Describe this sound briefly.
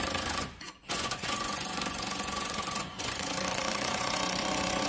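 Power impact wrench hammering on a bush-removal tool's threaded rod, pulling an old bush out of a VW T4 suspension arm.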